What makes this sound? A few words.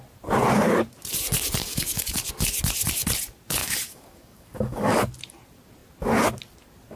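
microphone rubbing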